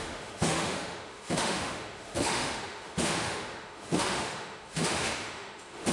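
Bank of metal lockers rocking back and forth and banging in a regular rhythm, about eight heavy bangs a little under a second apart, each echoing down a hard-walled hallway.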